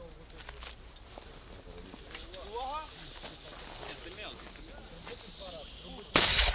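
Small replica cannon firing: one loud, sharp bang about six seconds in.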